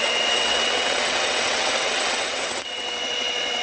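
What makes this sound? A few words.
hand mixer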